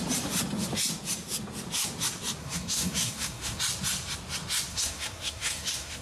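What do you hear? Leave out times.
Steam-hauled train headed by LMS Black Five 45212 passing.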